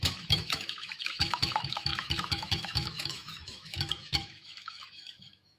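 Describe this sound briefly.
Metal wire whisk beating eggs in a glass bowl: quick, wet strokes with the wires clinking against the glass.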